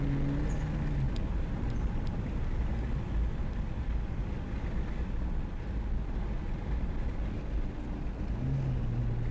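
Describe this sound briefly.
Honda Civic hatchback's 1.5-litre turbocharged four-cylinder engine under way through the gears, heard inside the cabin over loud road and wind rumble.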